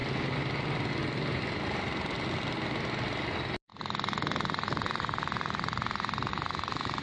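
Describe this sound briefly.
Corded electric demolition hammer breaking up road asphalt, a dense, rapid hammering.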